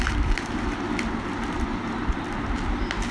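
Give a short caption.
Bubble wrap and a plastic mailer bag crinkling as hands handle and unwrap a parcel.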